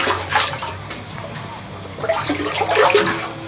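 Onion being peeled and trimmed with a knife: the dry papery skin crackling and rustling in two bursts, near the start and about two and a half seconds in.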